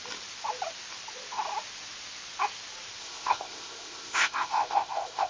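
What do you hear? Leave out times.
Newborn baby fussing and crying.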